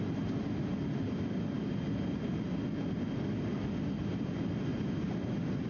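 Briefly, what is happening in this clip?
Steady in-cabin noise of a Boeing 787-8 climbing out after takeoff: the constant low rush of its GEnx-1B turbofan engines and the airflow, heard from a window seat beside the engine, with a faint steady high whine over it.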